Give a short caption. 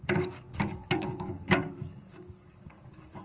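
Steel spanner clicking and clinking against the brass nuts and studs of a transformer's low-tension bushings as the nuts are turned.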